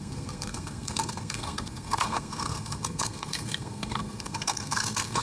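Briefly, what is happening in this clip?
Snap-off utility knife blade cutting into a bar of soap. The soap gives off crisp, irregular clicks and crunches as flakes and chunks break away under the blade.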